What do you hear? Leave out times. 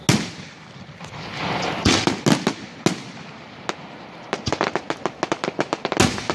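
Aerial fireworks display.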